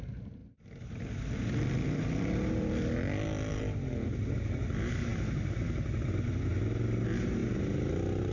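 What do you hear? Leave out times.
Polaris Sportsman 1000XP ATV engine revving up and down again and again under load as it churns through deep mud and water.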